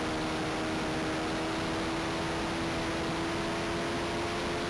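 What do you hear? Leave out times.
O.S. .95 model aircraft engine running steadily in flight, heard from onboard.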